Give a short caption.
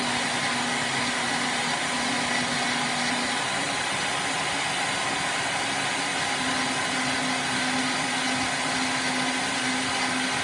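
Dremel rotary tool running steadily, its small bit grinding into the epoxy resin of a Dallas SmartWatch DS1216 module to cut through the battery strap inside.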